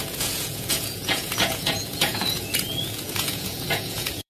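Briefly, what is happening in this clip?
Small fish sizzling and crackling as they fry in oil in a shallow pan, with a metal spatula scraping and stirring them.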